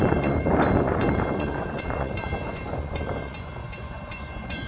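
Level crossing warning bell ringing in steady, evenly spaced strokes, about two a second, each stroke ringing on, as the crossing's flashing lights run. Under it a low rumble fades over the first few seconds.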